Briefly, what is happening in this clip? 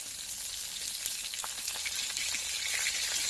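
Turmeric-coated pabda fish pieces sizzling in hot oil in a kadai.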